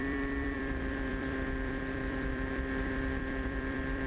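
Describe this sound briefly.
Electric motor and pusher propeller of a TBS Caipirinha FPV flying wing, heard from the onboard camera.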